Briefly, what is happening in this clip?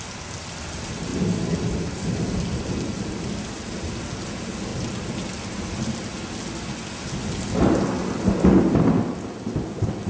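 Thunderstorm: steady rain hiss with rolling thunder.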